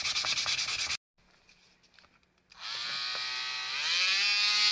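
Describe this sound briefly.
Handheld triangular-pad detail sander sanding a plastic power-tool housing. After a few handling clicks, a stretch of steady buzzing cuts off abruptly.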